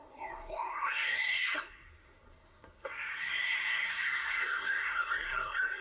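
Domestic cat giving two long, drawn-out meows: the first rises in pitch at its end, the second lasts about three seconds, holding steady and sinking slowly at the close. The drawn-out shape comes across like a whining 'whyyy'.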